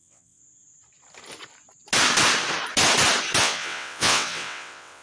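HK P2000 9mm pistol firing six loud shots in about two seconds: two quick double taps, then two single shots, each echoing briefly.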